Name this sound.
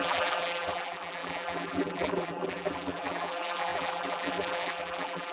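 lake waves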